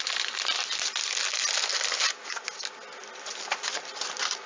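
Crinkling and crackling of thin sheet material being handled: dense fine crackles for about two seconds, then a few sparse crackles later.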